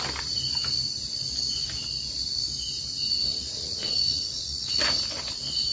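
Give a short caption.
Night insects buzzing steadily at a high pitch, with faint repeated chirping above, while scattered rustles and light clicks come from someone handling gear under a plastic tarp.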